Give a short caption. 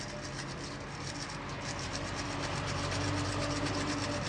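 An old hand brush scrubbing caked dirt off the drain and fill plugs on a rear differential housing: a continuous rapid rasping scrub of bristles on metal.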